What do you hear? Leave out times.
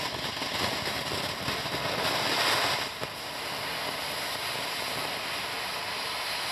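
Black Cat Tie Dye ground fountain firework spraying sparks: a steady hiss with crackling.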